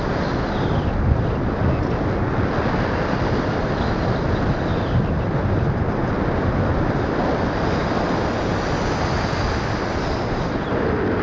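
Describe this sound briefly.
Airflow rushing over the onboard camera of a Multiplex EasyGlider Pro RC model plane in flight, a dense steady rush with a faint high whine.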